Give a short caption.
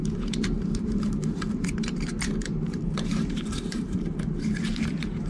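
Small, irregular metal scraping and clicking of a thin pick tool prying at a screen seated deep in the bore of a sprayer pump head. A steady low hum runs underneath.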